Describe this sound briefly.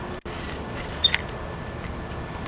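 Capuchin monkey eating an apple: occasional sharp clicks and crunches of chewing and handling the fruit, over a steady low background hum with short high chirps scattered throughout.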